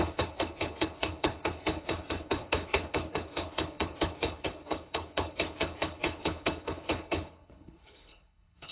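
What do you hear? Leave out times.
Carbide straightening hammer tapping a warped, hardened Magnacut steel chef's knife blade on a small anvil to straighten it.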